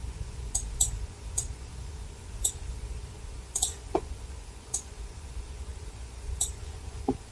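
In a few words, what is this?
computer mouse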